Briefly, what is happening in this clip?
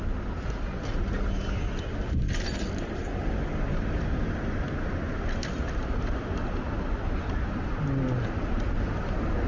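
Steady road and wind noise from riding an electric bike along a city street.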